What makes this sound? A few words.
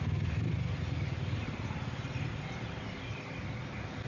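tuk-tuk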